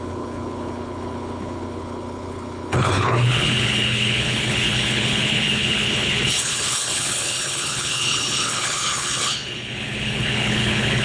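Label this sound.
table saw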